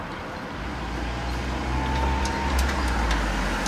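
A Tofaş Doğan SLX car driving up the road toward the listener, its engine running and growing louder as it nears.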